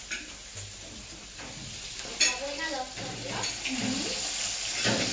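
Cutlery and dishes clinking at a dining table, with one sharp clink about two and a half seconds in, over a steady hiss that grows louder near the end and faint voices.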